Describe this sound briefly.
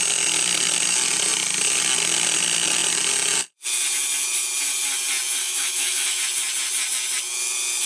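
A rotary tool with a thin cut-off disc cuts into steel.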